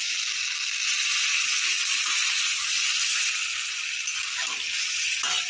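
Potatoes, ridge gourd and spice paste in hot mustard oil sizzling in a pan as water is poured in, with a spatula stirring the mix. The hiss is loud and steady, with a couple of faint spatula knocks near the end.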